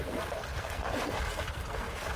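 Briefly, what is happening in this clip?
Shallow muddy floodwater splashing, sloshing and dripping as a person wades through it and works his hands in it to haul up a hooked fish.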